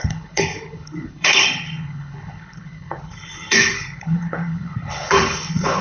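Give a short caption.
Wooden spatula scraping and knocking against an aluminium kadai while stirring thick masala gravy, in irregular strokes with several sharp knocks.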